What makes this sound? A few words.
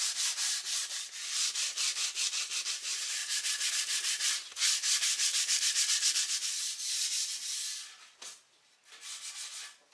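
sandpaper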